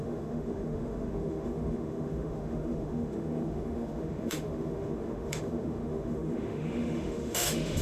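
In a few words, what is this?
room tone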